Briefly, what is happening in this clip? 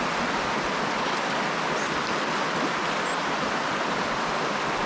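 Stream water rushing over a shallow riffle: a steady, even hiss with no break.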